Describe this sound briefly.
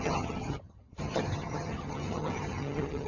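Wooden passenger coaches of a steam excursion train rolling past on the rails as the train pulls out of the station, wheels and running gear giving irregular knocks over the steady rolling noise.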